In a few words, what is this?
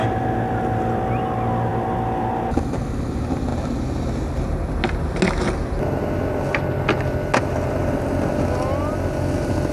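skateboard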